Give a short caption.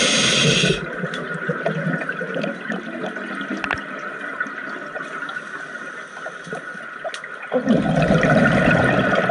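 Scuba diver breathing underwater through a regulator.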